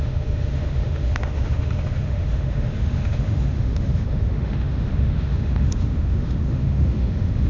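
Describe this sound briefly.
Interior cabin noise of a TGV high-speed train running at speed: a steady low rumble.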